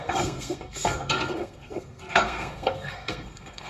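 Irregular metallic knocks and clanks from a Subaru Impreza's original exhaust mid-pipe, which carries a catalytic converter, as it is lifted by hand and pushed onto its rubber hanger.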